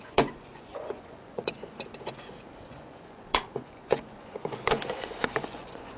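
Scattered sharp clicks and knocks at uneven intervals from handling an antique French clock movement and moving its hands by finger.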